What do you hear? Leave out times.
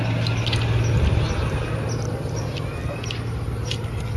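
Outdoor ambience: scattered short bird chirps over a steady low hum.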